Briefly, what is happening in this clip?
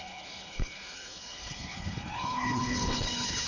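Electric outrunner motor spinning twin wooden propellers.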